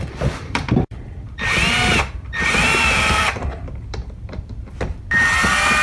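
Cordless drill/driver turning screws in a wooden molding flask: three short runs of motor whine, each rising and then falling in pitch. A couple of sharp clicks come in the first second.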